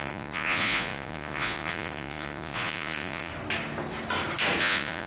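Billiard balls clacking against each other as they are gathered by hand and packed into a triangle rack, with an uneven run of knocks and the loudest clack about four and a half seconds in.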